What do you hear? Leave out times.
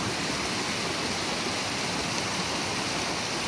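Mountain stream water rushing over rocks: a steady, unbroken hiss of white water with no pauses or changes in level.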